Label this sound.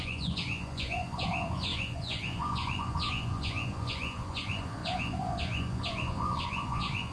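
bird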